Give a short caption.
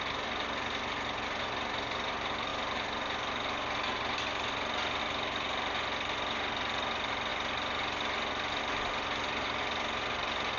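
Cine film projector running.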